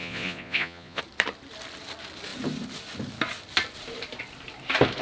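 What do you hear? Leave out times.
Sticky, syrup-coated puffed snack balls being stirred with a spatula in a large metal bowl: a crackling rustle with many small clicks.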